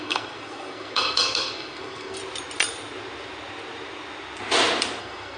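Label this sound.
fried snacks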